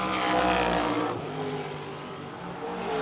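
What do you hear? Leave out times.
Vintage-class dirt-track race car engines running hard at racing speed.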